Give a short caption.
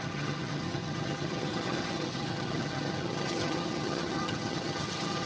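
Diesel locomotive air horn on a BNSF ES44AC, a chord of several notes, sounding long, long, short, long for a grade crossing.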